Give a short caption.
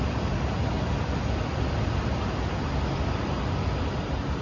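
Steady city street traffic: a continuous low rumble of motor vehicles running and passing.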